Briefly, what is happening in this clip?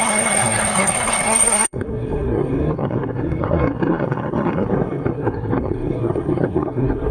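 Steady helicopter engine and rotor noise with a high, constant whine.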